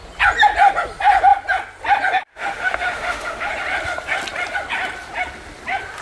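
A dog whining and yipping in short, repeated high cries. The sound breaks off suddenly about two seconds in, then the whining goes on in longer drawn-out notes.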